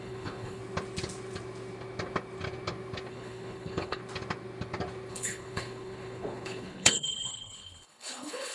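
Microwave oven running with a steady hum, which stops about six and a half seconds in with a single ringing ding. Rustling and clicks of things being handled in a bag run alongside.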